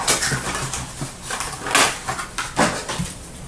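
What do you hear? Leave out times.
Trading-card pack wrapper crinkling and rustling as it is torn open by hand.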